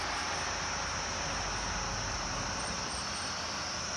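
Cargo truck's engine running as it drives slowly along a winding road below, a steady low rumble under an even hiss.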